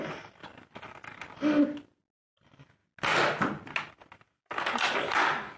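Toy soft-bullet gun being fired: faint clicks of handling, then a sharp clack about three seconds in and a second, louder burst of quick knocks about five seconds in.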